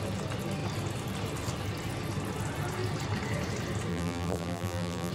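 Thick fish gravy simmering faintly in a non-stick frying pan while a spatula turns the fish pieces over, with one sharp knock at the very start.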